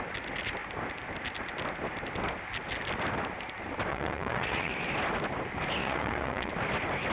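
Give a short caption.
Wind rushing over the microphone of a camera mounted on a road bike moving at race speed, mixed with tyre and road rumble.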